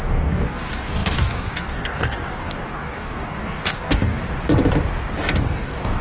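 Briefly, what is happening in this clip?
Steady low rumble of wind on the microphone, with a few sharp knocks and clicks of fishing gear being handled against a plastic fishing kayak.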